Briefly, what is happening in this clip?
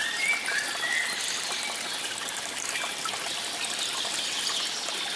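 Water trickling steadily, with short high chirps scattered through it.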